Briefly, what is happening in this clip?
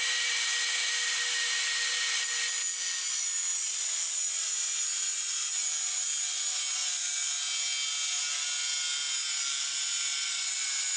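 Electric angle grinder cutting into a metal bracket clamped in a bench vise: a loud, steady whine and grinding.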